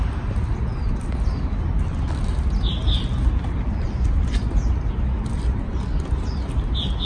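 A small bird's short two-note chirp, heard twice about four seconds apart, with a few fainter chirps between, over a steady low rumble.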